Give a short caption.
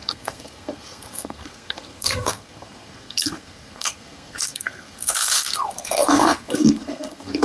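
Close-up eating sounds: small mouth clicks and soft chewing.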